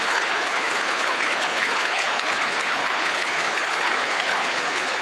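A large audience applauding, a steady, even clatter of many hands clapping.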